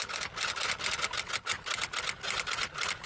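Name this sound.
typewriter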